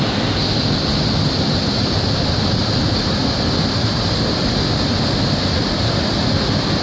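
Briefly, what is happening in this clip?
Small forest waterfall cascading onto rocks.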